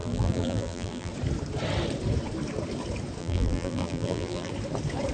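Rain ambience: water trickling and dripping onto wet stone and cobblestones, an even wash of noise with a brief louder hiss about one and a half seconds in.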